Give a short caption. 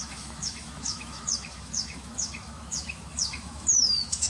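Acrocephalus warbler, taken for a marsh warbler, singing out of sight in the reeds.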